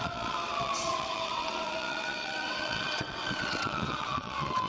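Emergency vehicle sirens wailing, slow rising and falling sweeps, more than one overlapping.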